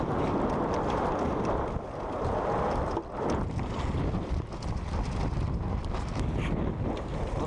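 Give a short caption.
Wind buffeting the microphone, with water rushing and splashing along the hull of a small sailboat under sail.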